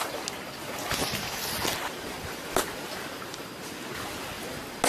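Two sharp knocks, about two seconds apart, as a hand-held stone strikes the rock to knock sea snails loose for bait, with light scraping before them.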